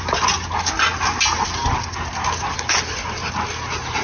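Rottweilers panting, with a few short clicks spread through.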